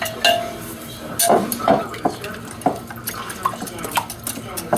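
Metal utensil clinking and knocking against a glass measuring cup while condensed soup is worked in, about a dozen scattered clinks, one ringing briefly about half a second in.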